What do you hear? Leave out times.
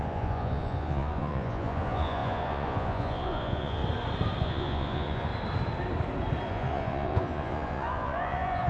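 Volleyballs being hit and bouncing on a hardwood gym floor, with many overlapping voices of players and spectators.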